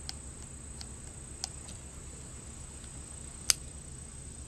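A few faint metallic clicks from the action of a Model 1892 French ordnance revolver as the cylinder and hammer are worked by hand to check how the cylinder indexes. The sharpest click comes about three and a half seconds in.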